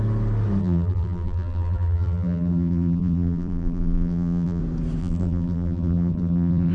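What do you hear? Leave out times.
Straight-piped MKIV Toyota Supra's 2JZ straight-six, heard from inside the cabin, pulling through the gears. The engine note climbs, drops sharply at each upshift, and holds steady while cruising.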